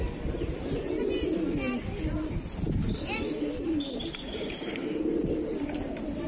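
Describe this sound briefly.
A loft full of domestic pigeons cooing: many low, overlapping coos that go on throughout.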